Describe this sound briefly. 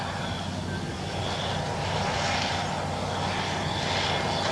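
Heavy farm diesels running steadily.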